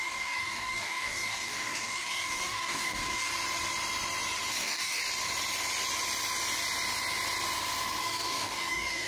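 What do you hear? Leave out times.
Water from a fire hose hissing onto burning dry reeds and grass, raising steam, over the steady hum and whine of a running fire-engine pump.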